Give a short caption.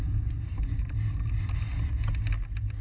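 Wind buffeting a bike-mounted action camera's microphone as the bicycle rolls along the velodrome track, a steady loud rumble.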